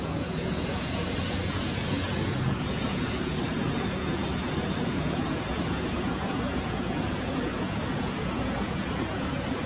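Steady ballpark background noise: a constant low hum with faint, indistinct voices.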